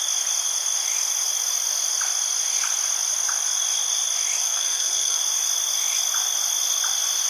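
Insect chorus ambience: a steady high-pitched trilling, with short chirps about once a second.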